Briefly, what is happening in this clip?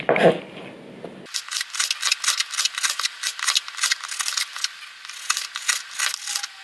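Kitchen knife rapidly slicing a Korean green onion (daepa) on a plastic cutting board, in quick, even strokes.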